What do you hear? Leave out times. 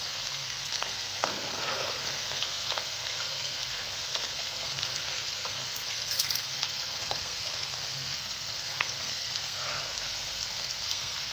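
Rice pakoras deep-frying in medium-hot oil in a pan: a steady sizzle with scattered small crackles and pops.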